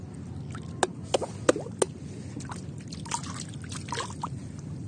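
Hands slapping and splashing shallow rice-paddy water at the mouth of an eel hole, to tempt the eel to the bait: four sharp plops in quick succession, then a spell of lighter splashing and trickling.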